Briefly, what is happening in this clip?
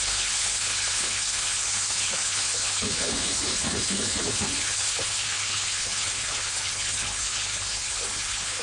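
Chicken skin and green peppers sizzling steadily in a frying pan.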